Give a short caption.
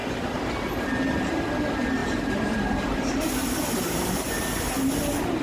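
Electric train running close by out of view: a steady rumble with a wavering low hum.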